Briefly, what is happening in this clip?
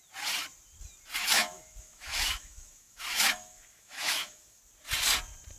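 Two-man crosscut saw rasping back and forth through a large log.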